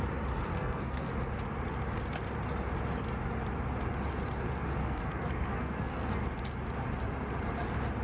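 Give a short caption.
Steady cabin noise of an Airbus A319 in cruise: an even rush of airflow and engine drone, with a few faint clicks.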